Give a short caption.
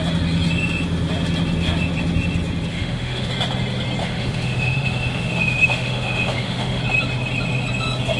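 Tractor engine running steadily while towing a working potato harvester.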